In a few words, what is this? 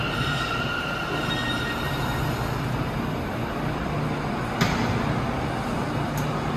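subway train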